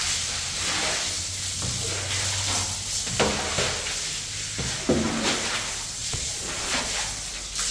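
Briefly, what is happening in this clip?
Water spraying from a garden hose and splashing onto a wet tiled floor, with a broom sweeping the wet floor.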